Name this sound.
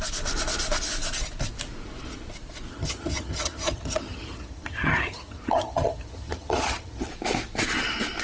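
paintbrush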